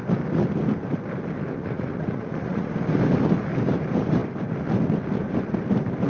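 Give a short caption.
Suzuki Burgman 650 maxi-scooter under way: a steady rumble of engine and road noise, with wind buffeting the microphone.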